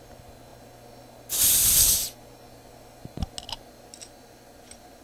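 Dogfish Head 60 Minute IPA being opened: a short hiss of carbonation escaping lasts just under a second, about a second in. A few light clicks follow.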